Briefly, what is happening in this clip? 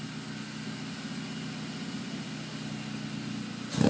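A 2009 Honda Accord Coupe's 2.4-litre four-cylinder engine, heard at its exhaust tip, being revved in place.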